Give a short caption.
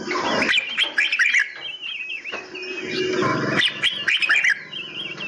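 A chorus of several caged songbirds singing and calling over one another: dense chirps and whistled phrases, scattered with sharp clicks.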